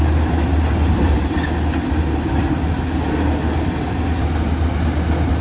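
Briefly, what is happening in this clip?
Hyundai excavator's diesel engine running steadily under load.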